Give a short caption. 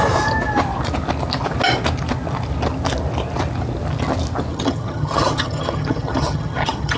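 Close-miked eating sounds: chewing and lip smacks as rice and pork steak are eaten by hand, a scatter of small wet clicks.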